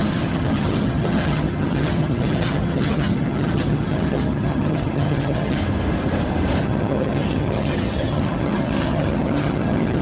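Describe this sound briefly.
Freight train wagons rolling past: a steady rumble of steel wheels on the rails, with continual clacking as the wheelsets cross rail joints.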